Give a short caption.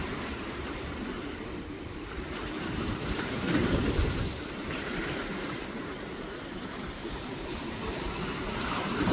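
Wind buffeting the microphone over choppy sea water washing and splashing, in slow surges.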